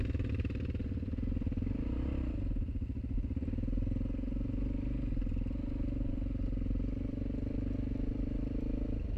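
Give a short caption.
Motorcycle engine running steadily at an even cruising speed, a constant drone over a low rumble.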